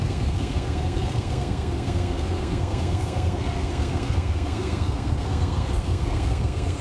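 Steady rush of tyres on a rain-soaked interstate and heavy rain striking the car, heard from inside a Tesla's cabin at highway speed.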